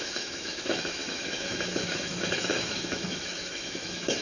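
Gas stove burner flame hissing steadily as a banana leaf is warmed over it, with a few soft rustles and crackles from the leaf, the loudest cluster near the end.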